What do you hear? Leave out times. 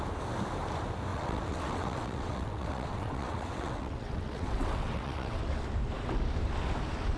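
Wind buffeting the microphone over a steady wash of open water.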